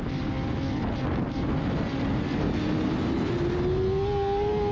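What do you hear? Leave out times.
1000 cc superbike engine at racing speed.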